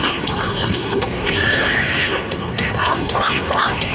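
Black-crowned night herons calling at the nest. A held call comes in the middle, then a quick run of loud, short calls near the end.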